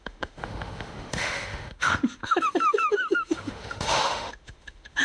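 A person's high-pitched voice in quick cries that rise and fall, lasting about a second and a half from about two seconds in. Scattered light knocks come before it, and short rushes of noise come just before and after the cries.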